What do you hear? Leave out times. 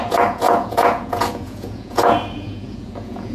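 Kitchen knife chopping small red onions on a plastic cutting board: sharp knocks in quick runs of several strokes.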